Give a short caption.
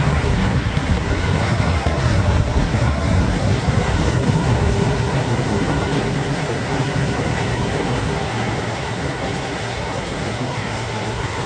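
Continuous loud rush of sea surf, with wind buffeting the microphone.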